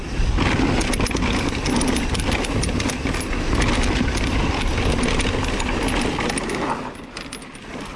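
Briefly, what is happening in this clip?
Mountain bike ridden over a rough dirt trail.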